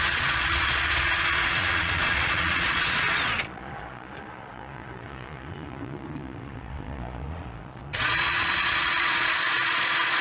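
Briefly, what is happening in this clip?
Cordless drill spinning a wire brush against the engine's gasket surface, scrubbing off old gasket material, in two long steady runs with a constant whine.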